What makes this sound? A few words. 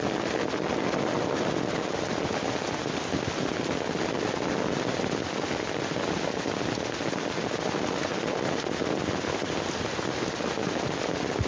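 rain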